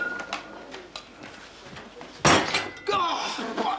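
A glass wine bottle clinks as it is set down on a table, with a brief ringing note. About two and a half seconds in comes a louder knock, followed by voices.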